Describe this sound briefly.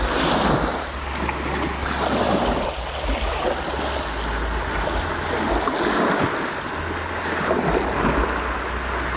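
Small sea waves breaking and washing up a sandy shore.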